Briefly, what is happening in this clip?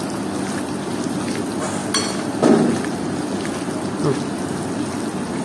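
A hand squishing and mixing chicken pieces in a wet spice marinade in a steel bowl, over steady background noise.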